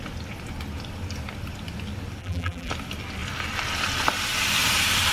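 Diced bacon frying in a pan with small pops and clicks. The sizzle grows much louder about four seconds in, as kimchi goes into the hot pan and is stirred with wooden chopsticks.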